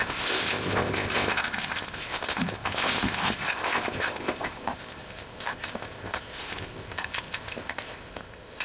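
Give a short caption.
Footsteps crunching through dry brush and dead grass, with twigs and branches rustling against clothing: an irregular run of crackles and snaps.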